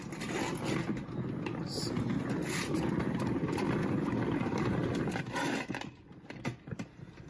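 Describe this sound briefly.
Plastic salad spinner spun by hand with wet LEGO bricks inside, spinning the water off them.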